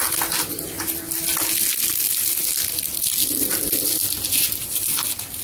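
Crisp, flaky baked yufka pastry of a cheese börek crackling and shattering as it is torn apart by hand: a run of small sharp crackles.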